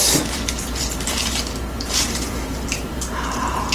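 Close-up eating of a fried chicken drumstick: a short hiss at the start, then scattered crisp crackles and wet chewing as the crust is bitten into.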